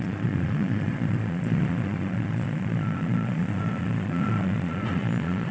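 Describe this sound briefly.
Container crane at work lifting a container out of a ship's hold: a steady low machinery hum.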